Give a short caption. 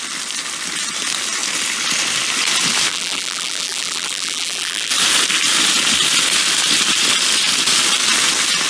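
A crackling, sizzling hiss scattered with sharp little crackles.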